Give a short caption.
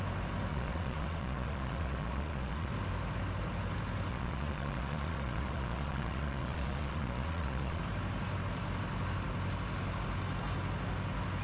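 Front loader's engine idling close by, a steady, even low drone.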